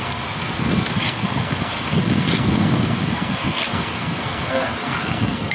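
A concrete capstone being handled on the block retaining wall, with about four sharp clicks of stone knocking against stone, over a low, uneven rumble.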